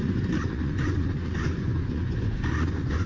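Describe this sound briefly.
Toy RC car's small electric motor and gears whining, with tyre noise on a hardwood floor, heard from a camera mounted on the car.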